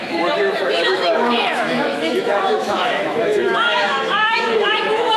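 Speech only: a woman speaking heatedly over several other voices talking at once.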